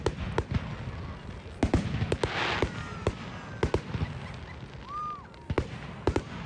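Fireworks going off: a rapid, irregular string of sharp bangs, about fourteen in all, some coming in quick pairs.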